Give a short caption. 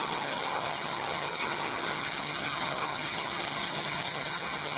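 Liquid-fuelled rocket engine of a tethered VTVL test rocket firing steadily while the vehicle hovers, a loud, even noise with no change in level.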